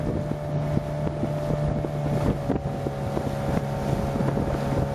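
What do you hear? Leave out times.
Motorboat engine running steadily under the rush of spray and wind as the boat cuts through the water.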